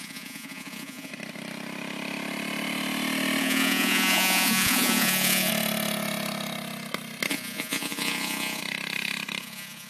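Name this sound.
go-kart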